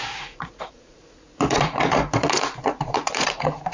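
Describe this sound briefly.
LEGO bricks being handled and pressed together: irregular plastic clicks and rattles in clusters.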